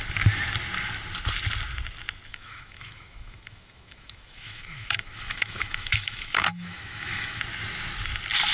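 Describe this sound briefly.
Snowboard sliding through deep powder snow.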